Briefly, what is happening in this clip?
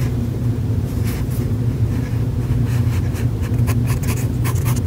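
Mechanical pencil lead scratching on sketchbook paper in short, irregular strokes as a drawing is sketched, over a steady low hum.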